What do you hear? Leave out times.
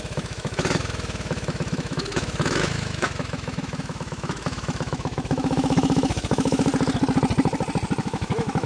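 Methanol-fuelled flathead Briggs & Stratton minibike engine running on the stand, spinning the rear wheel, its speed rising and falling several times.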